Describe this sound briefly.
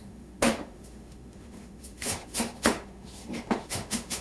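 Chef's knife chopping a vegetable on a plastic cutting board.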